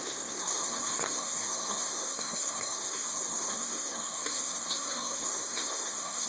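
Thin stream of water trickling from a bathtub faucet, a steady hiss, with a few light clicks.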